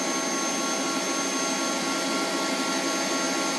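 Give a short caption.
Electric stand mixer running steadily at speed, its whisk beating egg whites to stiff peaks.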